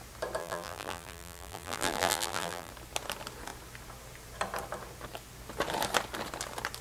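Shredded hash browns being scooped with a plastic measuring cup and dropped into a metal muffin tin: about four short bursts of rustling with light clicks and taps.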